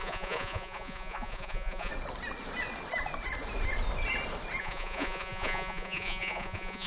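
Birds chirping: many short, quick calls repeated again and again over a steady rushing background.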